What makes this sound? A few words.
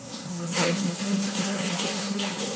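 water tap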